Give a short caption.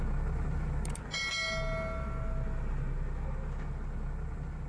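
Diesel engine running steadily at idle, with a few scattered knocks.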